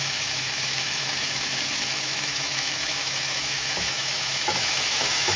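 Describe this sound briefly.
Sliced eggplant, onion and red pepper sizzling in a frying pan, with a wooden spatula knocking and scraping against the pan as it is stirred.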